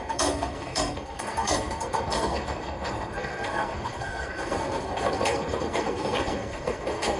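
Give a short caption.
Freight train cars rolling past, their steel wheels clacking and knocking over the rail joints over a steady rumble.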